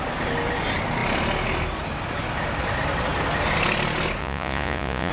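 Steady engine rumble and noise, like a heavy vehicle idling, at an even level with no sharp events.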